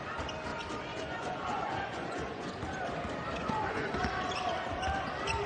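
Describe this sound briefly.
Basketball dribbled on a hardwood court over the steady murmur and voices of an arena crowd.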